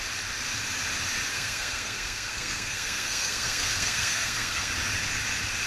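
Whitewater rapids rushing steadily around an inflatable raft, with wind buffeting the camera microphone.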